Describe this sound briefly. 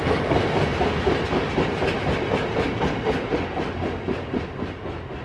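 Freight train of bogie tank wagons rolling past.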